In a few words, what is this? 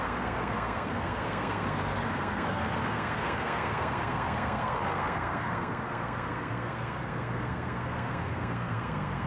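road traffic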